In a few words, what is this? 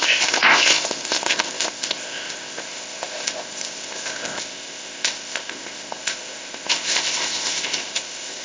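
crackling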